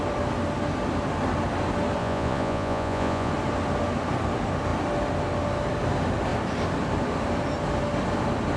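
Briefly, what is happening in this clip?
Steady ship machinery hum with a constant high whine, from an aircraft carrier alongside the pier.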